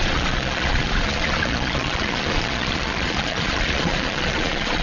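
Small stream of clear water flowing, a steady, even rush of running water.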